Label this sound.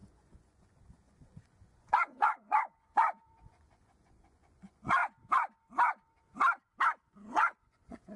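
dog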